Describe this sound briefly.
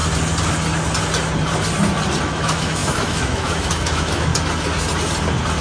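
Milking parlour machinery running: a steady low hum over a hiss of air, with a few faint clicks.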